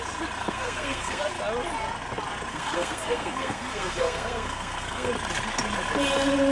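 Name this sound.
car horn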